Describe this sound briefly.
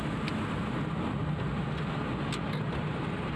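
Steady road and engine noise of a moving car heard from inside the cabin: a continuous low rumble with tyre hiss.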